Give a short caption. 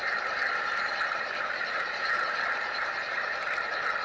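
G scale model train running along garden track, heard from a camera riding on the train: the steady running noise of its wheels on the rails and its drive.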